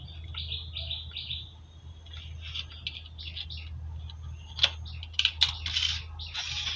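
Small birds chirping in short quick runs of high chirps, over a steady low electrical hum, with a sharp click about five seconds in.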